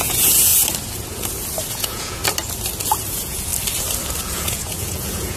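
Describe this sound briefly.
River water splashing and sloshing as a landing net is dipped in and a released chub swims off.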